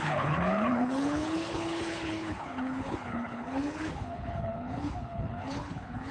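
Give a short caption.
Drift car's engine revving hard, its pitch climbing and dropping again and again as the throttle is worked, with tyres squealing as the car slides sideways through the corners.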